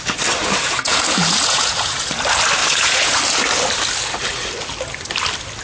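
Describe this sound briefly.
Water splashing and sloshing in irregular bursts as a young monkey swims and dives.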